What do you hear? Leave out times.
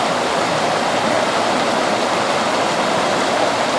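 A creek in flood, its muddy floodwater rushing steadily past in a constant, even wash of noise.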